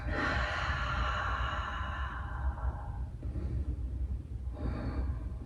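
A faint, slow breath out lasting about three seconds, followed by a short, fainter breath near the end. Otherwise near silence.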